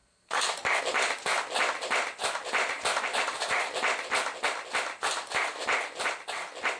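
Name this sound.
applause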